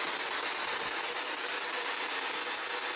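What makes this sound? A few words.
static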